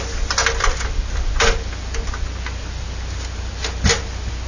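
Ladder knocking as it is climbed: about five sharp, unevenly spaced knocks, each with a short ring, with a long gap before the last one near the end.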